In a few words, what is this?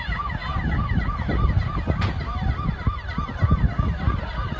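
siren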